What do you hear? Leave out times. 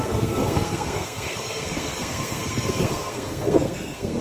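Gusty wind buffeting the microphone: an uneven, rumbling noise that rises and falls throughout, with faint steady tones beneath.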